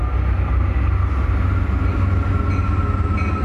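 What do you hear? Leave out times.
NJ Transit commuter train approaching and running into the station, its rumble growing steadily louder.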